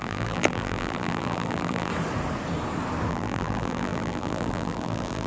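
Steady rushing outdoor background noise, with a single sharp click about half a second in.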